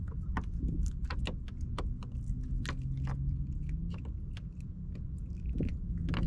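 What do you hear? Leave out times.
Irregular sharp clicks and light metallic rattling as a shellcracker is unhooked by hand from a crappie rig with its hooks and weights, over a steady low rumble.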